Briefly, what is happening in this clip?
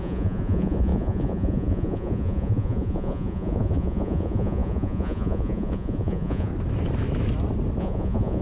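Airflow buffeting the camera microphone of a tandem paraglider in flight: a loud, steady wind rumble.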